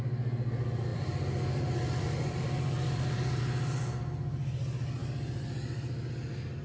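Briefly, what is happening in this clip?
Diesel freight locomotive hauling a loaded cereal hopper train, its engine drone growing louder as it approaches.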